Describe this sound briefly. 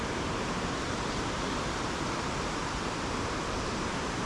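Ocean surf breaking and washing up a sandy beach: a steady, unbroken rush.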